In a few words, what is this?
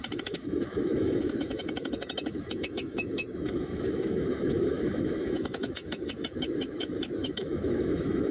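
hammer on anvil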